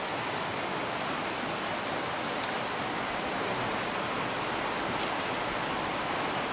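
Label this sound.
background noise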